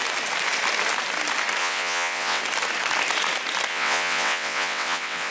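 Audience applauding at the end of a school marimba ensemble piece.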